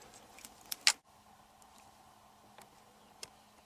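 A few light clicks and knocks, the loudest about a second in, from a scoped hunting rifle being handled and settled on a shooting stick.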